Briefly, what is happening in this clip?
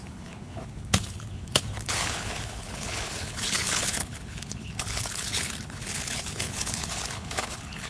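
Scraping, crunching and rustling of soil and charcoal being handled in an earth cooking pit, with scattered sharp clicks and cracks and several longer crackling, crinkling stretches.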